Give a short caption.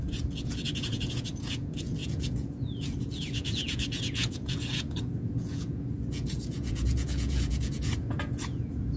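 Small wooden blocks being hand-sanded with sheets of sandpaper: fast, continuous scratching strokes.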